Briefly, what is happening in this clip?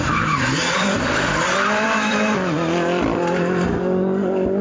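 Ford Fiesta rally car's engine driven hard through a bend.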